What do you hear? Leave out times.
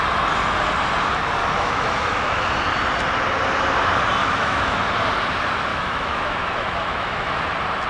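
Boeing 737-800's CFM56-7B turbofans at takeoff power during the takeoff roll: steady jet noise that slowly fades as the aircraft moves away down the runway.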